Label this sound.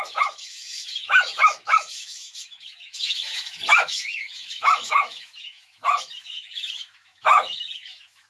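dog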